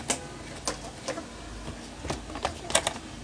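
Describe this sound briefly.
Screwdriver working the back-cover screws of an electric fan's plastic motor housing: scattered light clicks and taps of metal on plastic.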